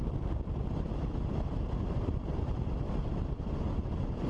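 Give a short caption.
Bass boat running at speed across open water: a loud, steady rush of wind buffeting the microphone, mixed with the outboard engine and the hull on the water.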